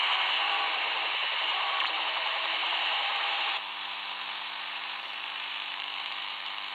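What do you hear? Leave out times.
Shortwave AM reception through a smartphone software-defined-radio app while tuning across the band.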